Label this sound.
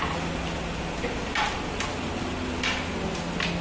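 carrom board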